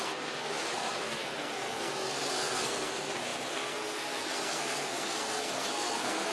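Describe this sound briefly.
A field of IMCA Sport Modified dirt-track race cars running their V8 engines at racing speed around the oval. It is a steady, dense engine drone, with the notes of several cars overlapping and wavering as they come around.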